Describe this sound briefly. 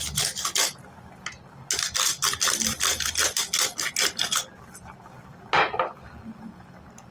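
Pepper grinder being twisted over raw tuna steaks.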